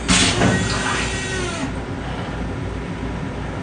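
A sudden loud hiss of air about a third of a second in, fading out over a second and a half, over the steady low rumble of an M7 railcar.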